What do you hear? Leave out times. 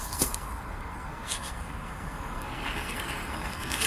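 Traxxas TRX-4 Ford Bronco RC crawler creeping over dry sandy ground: scattered crunches and clicks of its tyres on sand, roots and twigs.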